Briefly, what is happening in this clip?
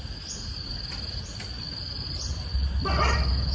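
Insects trilling, a steady high-pitched drone.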